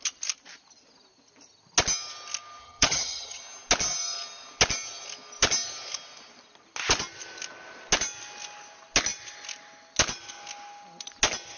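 Ten black-powder rifle shots, about one a second with a slightly longer pause midway, each followed by the clang and ring of a steel target being hit.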